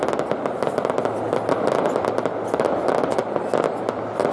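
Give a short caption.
Fireworks display: a dense, continuous barrage of bursts and crackling with no let-up.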